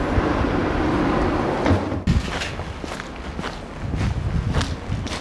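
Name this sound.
footsteps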